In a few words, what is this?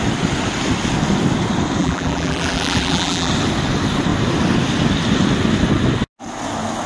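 wind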